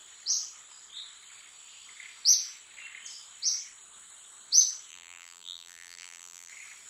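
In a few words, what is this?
bird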